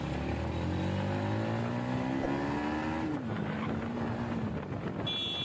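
Yamaha MT-15 V2's single-cylinder engine revving up as the motorcycle accelerates through the gears, its pitch rising for about three seconds, then dropping at a gear change and running steadier. Near the end a steady high ringing tone comes in over it.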